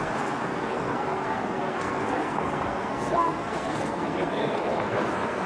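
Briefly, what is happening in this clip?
Steady road traffic on a busy city street: an even wash of car and scooter engines and tyres passing.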